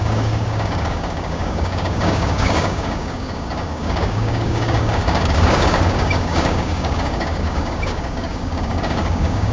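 Truck engine running at low speed, heard from inside the cab: a steady low hum that rises and falls slightly in pitch, with scattered clicks and knocks, the loudest about two-thirds of the way through and near the end.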